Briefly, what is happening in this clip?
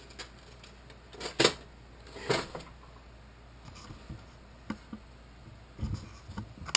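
Scattered clinks, clicks and knocks of small metal tools being handled: drill bits rattling in a workbench drawer as it is searched for the right size.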